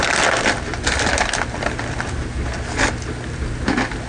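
Foil-lined Takis chip bag crinkling as it is handled, in a few short bursts, the loudest right at the start.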